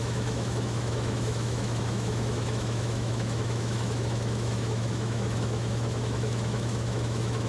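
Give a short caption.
Heavy diesel farm machinery engine running at a steady, unchanging speed, a constant low drone with a strong hum.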